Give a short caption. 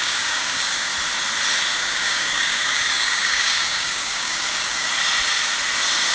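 Steam locomotive's chime whistle blowing long, multi-toned blasts, broken by two short gaps early on, with the pitch sliding up and down where blasts start and end.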